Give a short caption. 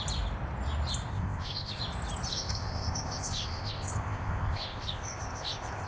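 Small garden birds chirping and singing in quick, high, twittering phrases, over a low steady rumble.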